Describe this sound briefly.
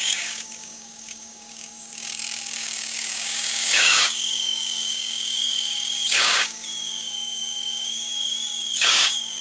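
Exhaust gas from the running Mercedes M103 straight-six hissing out of a hose taped onto the tailpipe and escaping around the peeling scotch tape instead of filling the tire through its narrow valve stem.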